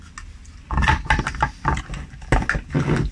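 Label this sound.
insulation tester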